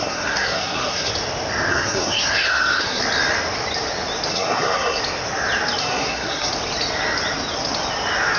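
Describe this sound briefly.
Outdoor birdsong ambience: short bird calls at uneven intervals over a steady high hiss.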